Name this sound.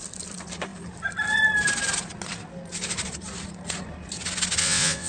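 cement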